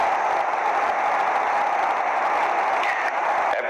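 Breaking-news sting of a TV news broadcast: a loud, steady rushing noise effect that starts abruptly and holds for over three seconds before giving way to the anchor's voice.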